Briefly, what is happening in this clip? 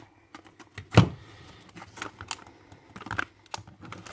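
Stiff clear plastic clamshell packaging being cut and pried open with a knife: irregular crackling and scraping with several sharp snaps and knocks.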